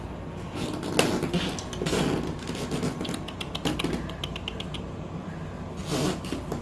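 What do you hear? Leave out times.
Guinea pigs moving about their pen on fleece and hay: soft rustles and small clicks.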